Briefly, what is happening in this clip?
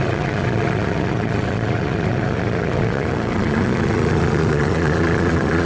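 Tractor engine idling steadily.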